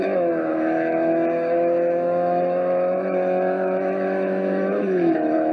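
Sprint motorcycle engine under full acceleration down a quarter-mile strip. Its note drops abruptly with a gear change at the start and again about four and a half seconds in, then climbs slowly through each gear.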